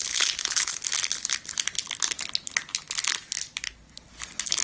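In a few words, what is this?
plastic wrapper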